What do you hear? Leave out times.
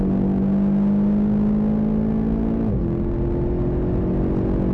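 2019 VW Golf GTI TCR's turbocharged 2.0-litre four-cylinder engine pulling hard under acceleration, heard from inside the car.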